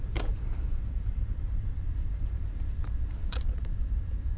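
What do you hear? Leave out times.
Sewing machine stitching a seam in short runs.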